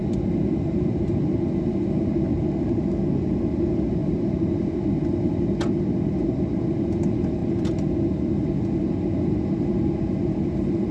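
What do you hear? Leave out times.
Cabin sound of a Boeing 737-800 taxiing, its CFM56-7B engines and the airframe giving a steady, even rumble.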